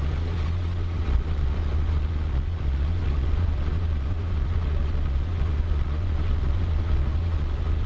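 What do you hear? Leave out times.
Cessna 150D's Continental O-200 four-cylinder engine and propeller droning steadily, heard inside the cockpit with airflow noise, on approach to landing.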